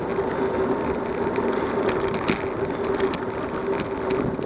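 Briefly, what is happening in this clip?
Bicycle rolling along a paved road: steady tyre and rolling noise with a constant hum, broken by scattered small clicks and rattles.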